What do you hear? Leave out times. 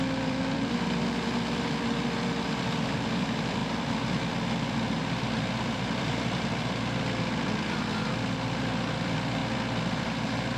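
Mecalac 12MSX wheeled excavator's diesel engine running steadily while its boom and arm are worked hydraulically.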